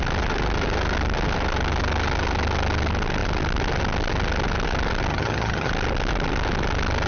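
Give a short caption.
Modified 160 cc scooter engine with an open exhaust held at about 9,000 rpm at wide-open throttle, running steadily at top speed, with heavy wind rush on the microphone.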